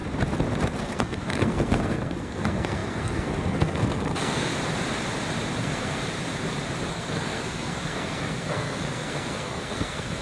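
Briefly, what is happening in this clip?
Hurricane-force wind and driving rain, the gusts buffeting the microphone with a heavy rumble.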